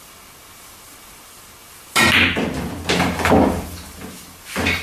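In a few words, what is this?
pool balls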